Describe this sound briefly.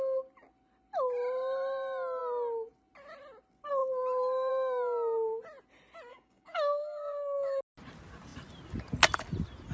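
A French bulldog puppy howling.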